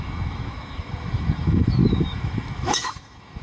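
A golf driver striking a teed ball: one sharp crack about two and a half seconds in, the loudest sound here, after a low rumble.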